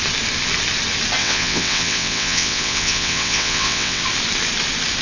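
Chicken, sugar peas and red bell pepper frying in oil in a stainless steel wok, a steady sizzle.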